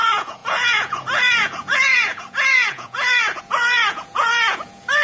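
Newborn baby crying: a run of about ten short wails, roughly two a second, each rising and falling in pitch.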